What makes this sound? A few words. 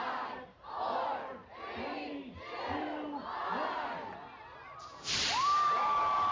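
model rockets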